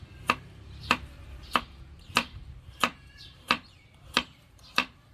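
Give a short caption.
Cleaver slicing peeled green mango thinly on a wooden cutting board.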